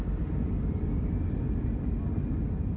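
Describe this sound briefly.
Cabin noise of an Airbus A320-family airliner rolling on the ground: a steady, loud rumble of jet engines and wheels on the pavement.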